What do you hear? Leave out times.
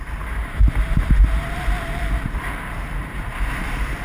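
Skis scraping and hissing over packed snow during a fast downhill run, with wind rushing over the camera's microphone. A few low thumps stand out.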